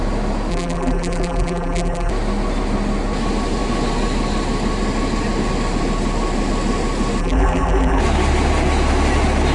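ZDM-5 narrow-gauge diesel locomotive idling close by, a steady engine hum with a constant drone. About seven seconds in it gets louder and deeper.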